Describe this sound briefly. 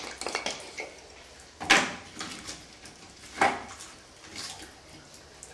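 A wooden baton striking the spine of a Fox Trakker kukri-style knife, driving the blade down through a log on a chopping block.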